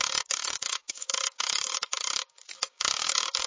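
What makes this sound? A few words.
scraping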